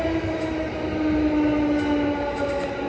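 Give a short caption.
Electric commuter train heard from inside the carriage: the traction motor whine falls slowly and steadily in pitch as the train slows, over the rumble of wheels on rail.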